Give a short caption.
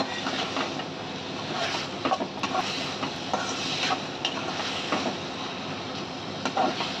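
Chopped tomatoes sizzling in a hot metal kadai while a metal ladle stirs them, scraping and clinking against the pan.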